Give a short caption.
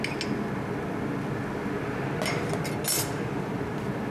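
Kitchen utensils and dishes clinking: a few sharp clinks of a spoon, sauté pan and small dish being handled on a steel counter.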